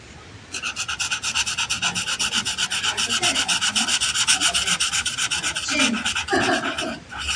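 Marker scribbling back and forth on paper, shading in a drawn wing: a fast, even rhythm of about five or six scratchy strokes a second that starts about a second in and stops near the end.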